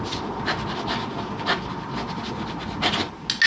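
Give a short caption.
A TWSBI Eco fountain pen's 1.1 mm stub nib scratching softly across paper in short strokes as words are written.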